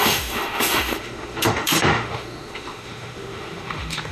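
Close-miked slurping of lo mein noodles, with the loudest slurp about two seconds in, then quieter mouth sounds.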